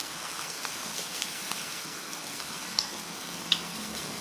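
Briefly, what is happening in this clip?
Cassava balls deep-frying in hot oil in a wok: a steady sizzle and bubbling that steps louder and quieter a few times.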